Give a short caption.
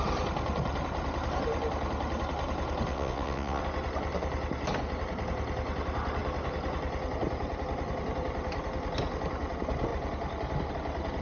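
Yamaha dual-sport motorcycle engine idling steadily, with a few sharp clicks over it.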